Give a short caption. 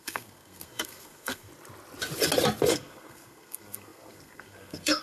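Aluminium mess tins and their wire handles knocking and clinking, with scraping, as rice is scooped and the tins are moved.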